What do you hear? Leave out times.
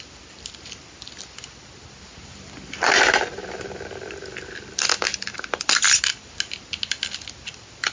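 Clicks and clatters of a small gold compact-style case being handled and opened, its loose flower decorations rattling.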